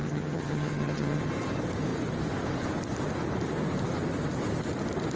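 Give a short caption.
Steady wind buffeting the microphone, mixed with rushing spray, on an inflatable banana boat towed at speed through a motorboat's wake.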